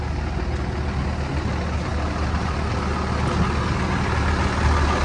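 Engine of a Kalka–Shimla narrow-gauge rail car idling at a station, a steady low hum that grows slightly louder toward the end.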